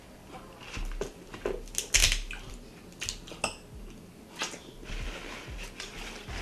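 Eating sounds from a seafood boil: scattered clicks and clatter of shells and utensils handled at the table, the loudest a few sharp cracks about two seconds in.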